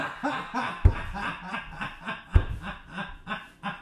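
A person laughing in a rapid string of short pulses, about four or five a second, with two low thumps about a second in and again about two and a half seconds in.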